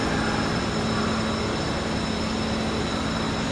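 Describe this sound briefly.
Steady machinery drone: a constant rushing noise with a low hum and a few faint, steady high-pitched whines.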